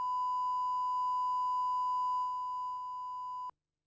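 Steady line-up test tone accompanying colour bars: a single unwavering high beep over a faint hum, cutting off abruptly shortly before the end.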